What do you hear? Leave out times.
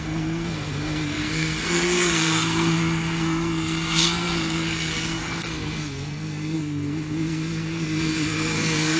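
A Can-Am Maverick side-by-side's engine is held at high revs while its spinning tyres throw loose sand, making a rushing hiss that swells and fades.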